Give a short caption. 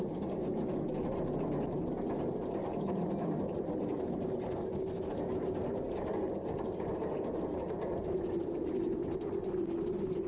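Bolliger & Mabillard wing coaster train being hauled up the chain lift hill: a steady mechanical rumble of the lift chain with rapid, continuous clicking of the anti-rollback ratchet.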